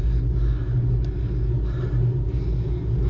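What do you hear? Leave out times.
Wind buffeting the microphone while riding a bicycle: a loud, steady low rumble, with faint higher hiss coming and going.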